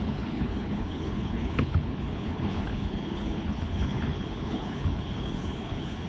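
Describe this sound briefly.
Kawasaki R160B subway car running through a tunnel, heard from inside the car: a steady, loud rumble of wheels on rail with scattered clicks over rail joints.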